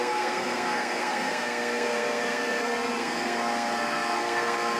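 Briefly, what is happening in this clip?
Ford Focus ST's turbocharged five-cylinder engine running under load on a rolling road, held at steady revs with the dyno rollers and tyres adding a broad noise.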